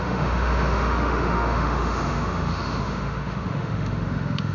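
Road traffic noise, with the low rumble of a heavy vehicle going past in the first two seconds. A few light clicks near the end.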